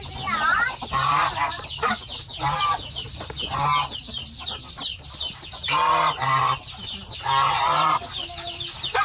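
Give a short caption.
Domestic white geese honking over and over, many short loud calls in quick succession.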